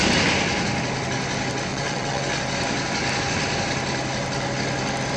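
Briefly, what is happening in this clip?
Wood lathe running steadily with a low hum while a gouge cuts into a spinning wooden spindle. The cutting grows louder for a moment a few times.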